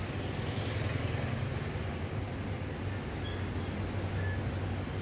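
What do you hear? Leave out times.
Steady engine drone and road noise of a moving songthaew (pickup-truck baht bus), heard from its open rear with traffic following close behind.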